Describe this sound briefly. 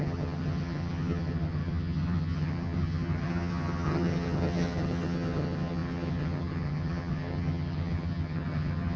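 Wind rushing over the microphone of a wing-mounted camera on a hang glider in flight: a loud, steady low rumble, with a few brief hissy gusts now and then.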